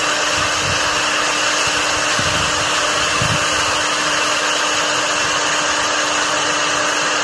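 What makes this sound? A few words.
heat gun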